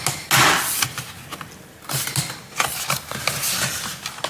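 HP Envy 13-ag laptop's bottom cover being worked loose and lifted off by hand. There is a louder rasp about half a second in, then a run of small clicks and taps as the cover's edges come free.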